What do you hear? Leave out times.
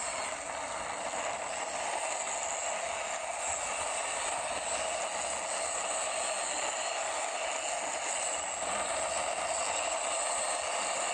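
Plastic wheels of a toy ice-cream van rolling on concrete as it is pushed by hand.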